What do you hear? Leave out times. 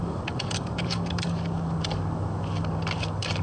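Light, irregular clicking of a bolt being threaded by hand into a battery terminal post, over a faint steady hum.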